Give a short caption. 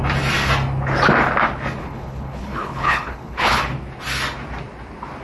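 Irregular clicks, taps and scraping from hands working wire into a flush-mounted electrical box.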